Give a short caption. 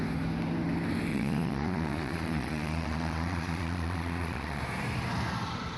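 Highway traffic passing with heavy diesel trucks among it, including a Freightliner FLD120 car hauler and a Ford L8000 dump truck.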